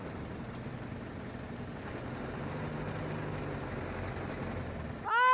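Vehicle engine running steadily. About five seconds in, a loud, half-second tone with a rising-then-falling pitch cuts in and drowns out everything else.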